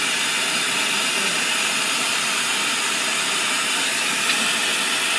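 Lampworking bench torch burning with a steady, even hiss of gas jetting through the flame.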